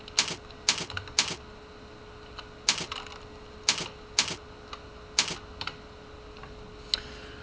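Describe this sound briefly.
Computer keyboard keystrokes: single sharp key clicks at an uneven pace, with short pauses between runs, over a faint steady hum.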